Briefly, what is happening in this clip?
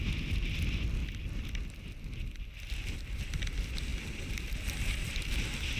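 Strong wind of a snowstorm buffeting the GoPro's microphone, a loud, steady low rumble with crackle, mixed with the snowboard scraping over snow as the rider sets off down the slope.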